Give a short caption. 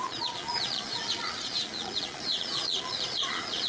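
Birds calling.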